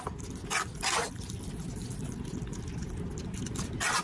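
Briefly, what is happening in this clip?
Spoon scraping and knocking against a metal pot as spaghetti is tossed in tomato sauce, with wet squishing of the noodles: irregular strokes, several in quick clusters, over a low steady noise.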